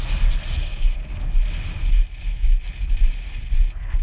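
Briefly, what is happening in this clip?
Wind buffeting an action camera's microphone on an exposed trail: a heavy low rumble that swells and drops unevenly, with a hiss over it.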